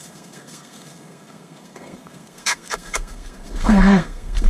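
Loose limestone rubble clicking and clattering under footsteps, a cluster of sharp knocks about two and a half seconds in and more near the end. A short shouted call to the dog comes about three and a half seconds in, with wind rumbling on the microphone.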